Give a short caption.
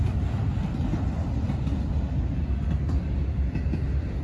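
Freight train autorack cars rolling past at speed: a steady low rumble of steel wheels on rail, with faint clicks and clacks from the wheels and couplers.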